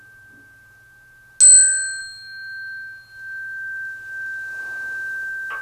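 A meditation chime struck once with a mallet about one and a half seconds in, ringing a clear high note that slowly fades. Light knocks of handling come near the end, and the ring stops abruptly.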